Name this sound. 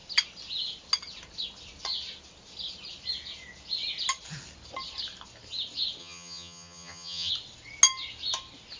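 spoon on bowl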